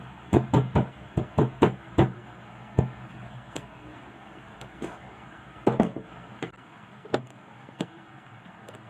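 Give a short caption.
Light wooden knocks, taps and clicks as the pieces of a flat-pack wooden stand are slotted together and handled on a desk, coming in irregular clusters.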